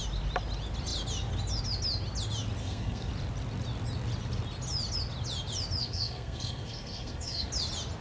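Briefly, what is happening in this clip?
Small songbirds chirping over and over, many short high chirps that each slide down in pitch, over a faint low background hum.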